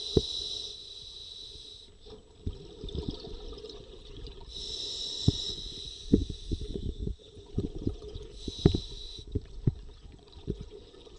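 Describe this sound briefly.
Scuba diver breathing through a regulator underwater.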